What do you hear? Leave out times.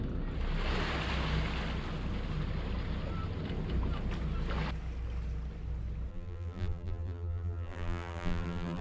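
Twin Volvo Penta diesel engines of a Princess 45 motor yacht running at low docking speed with a steady low rumble, under long stretches of rushing hiss that come and go.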